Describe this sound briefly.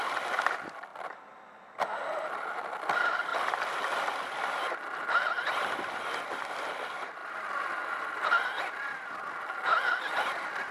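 Kyosho Inferno VE electric RC buggy driving over grass, heard from close by: the brushless motor and drivetrain whine, with rough surging noise as it runs and bounces over the turf.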